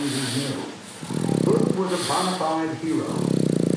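Boston Terrier snoring in its sleep, breathing in a slow cycle of about two seconds per breath. Each snore rattles, and the loose lips flutter and bubble as it breathes out.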